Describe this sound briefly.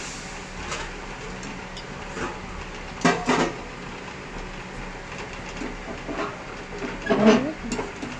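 A metal spatula stirring chicken and potato curry in an aluminium karai, scraping and knocking against the pan at irregular moments.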